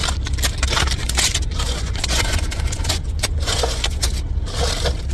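Plastic bags rustling and crinkling, with scrapes and light knocks, as food is taken out of a mini fridge, over a steady low rumble.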